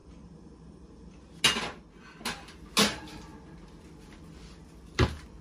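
Kitchenware being handled: a sharp clatter about one and a half seconds in, a smaller knock, another clatter with a short ring, then a knock with a deeper thud near the end.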